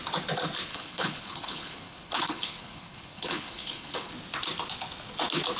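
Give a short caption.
Computer keyboard being typed on.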